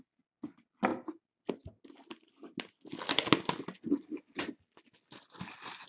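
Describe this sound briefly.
Clear plastic wrapping rustling and crinkling in irregular bursts as cardboard card boxes are handled, with occasional light knocks as the boxes are set down and stacked.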